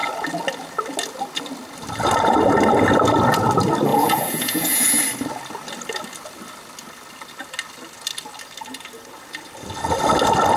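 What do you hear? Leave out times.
A scuba diver breathing underwater through a regulator.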